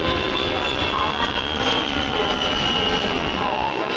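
Outdoor airport ambience: a steady low rumble with a high engine whine that slowly falls in pitch.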